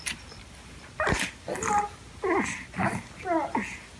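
An infant's short, yelp-like vocal sounds, about five in quick succession with gaps between, each sliding up and down in pitch.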